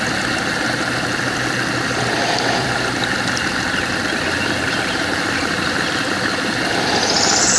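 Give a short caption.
Wonderduck Heads Up carousel decoy running on the water: the small motors of its two motorized mallard drakes hum steadily as their propellers churn the water.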